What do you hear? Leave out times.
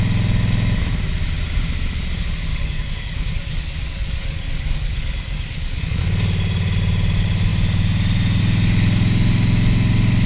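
Motorcycle engine pulling away and accelerating through the gears.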